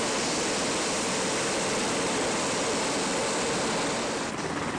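Steady rushing outdoor noise with no distinct events, losing its highest hiss about four and a half seconds in.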